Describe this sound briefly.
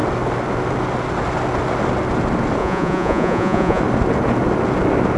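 Kawasaki Bajaj CT100's small four-stroke single-cylinder engine running at a steady cruising speed, under continuous wind and road noise.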